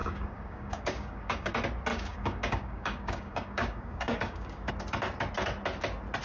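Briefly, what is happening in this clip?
Eurasian collared doves pecking seed off a hard windowsill.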